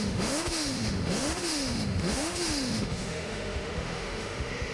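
Sport motorcycle engine blipped three times in quick succession, each rev rising and falling in pitch. About three seconds in it settles back to a steady idle.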